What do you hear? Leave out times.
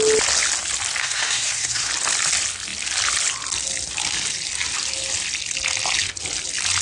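Water from a plastic watering can's rose pouring and trickling onto loose soil in buckets, a steady splashing hiss.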